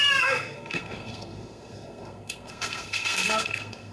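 A child's high voice briefly at the start, then a single sharp click about a second in, followed by faint rustles of grosgrain ribbon and thread being handled, over a low steady hum.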